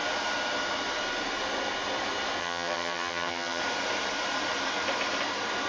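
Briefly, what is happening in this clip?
Handheld hairdryer blowing continuously to dry a wet watercolour painting, a steady whir.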